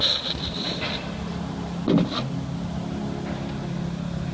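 Handling noise of a phone camera moving inside a bare aluminium aircraft wing: a high scraping for about the first second, then a single sharp knock about two seconds in. A steady low hum follows.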